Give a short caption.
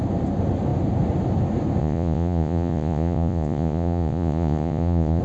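Scania R500 truck cruising at steady motorway speed, heard from inside the cab: an even drone of engine and road noise, mostly low-pitched.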